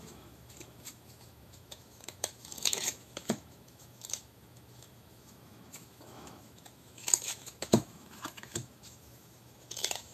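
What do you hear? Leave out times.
Tarot cards being handled one at a time.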